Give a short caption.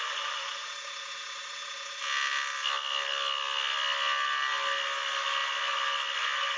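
Metal lathe turning an aluminium casting on a faceplate.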